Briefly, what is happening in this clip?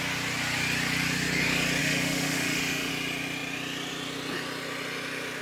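Portable generator engine running steadily at a constant pitch while powering sump pumps that drain a flooded basement.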